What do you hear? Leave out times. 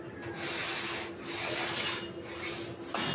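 Steel rods and welded steel-rod crate frames being handled.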